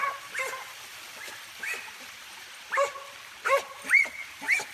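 A dog barking in short, high yips, seven in all, several of them rising in pitch.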